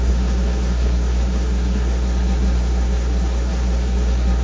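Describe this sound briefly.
Steady electrical mains hum with its overtones over a faint hiss, unchanging throughout.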